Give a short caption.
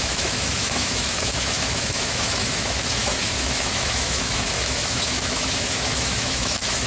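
Steady rain falling, an even hiss with scattered drops ticking through it and a few slightly louder single drops.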